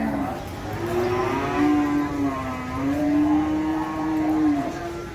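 Cow mooing: one call trails off just after the start, then a long moo of nearly four seconds dips slightly in pitch and levels off. A low steady rumble runs underneath.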